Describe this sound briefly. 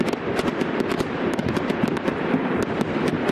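Fireworks going off in a dense, unbroken crackle of many rapid small bangs.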